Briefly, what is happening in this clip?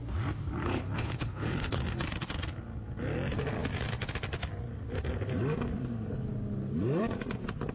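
Lamborghini Huracan LP610-4's V10 and Audi S7 Sportback's twin-turbo V8, both on catless valved Fi Exhaust systems, revved again and again while standing still, each rev sweeping up in pitch and dropping back.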